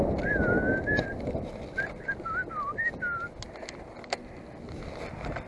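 Wind and rolling noise from a moving mountain bike, fading as it slows to a stop, over a clear whistled phrase of gliding, wavering notes that breaks into short notes. There is a single sharp click near the middle.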